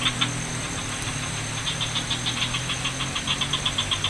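Night insects calling: a rapid pulsed chirping, about seven or eight pulses a second, that pauses briefly about half a second in and then runs on, over a steady high whine and a low drone.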